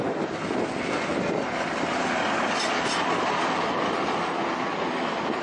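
Vintage SNCV coastal tram passing close by, its wheels rumbling on the rails. The sound swells to its loudest about halfway through, with a few sharp clicks from the wheels and rails, then eases slightly.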